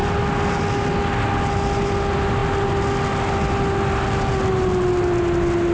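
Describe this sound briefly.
RC model airplane's engine and propeller running steadily, heard from the plane itself with wind rush over the airframe.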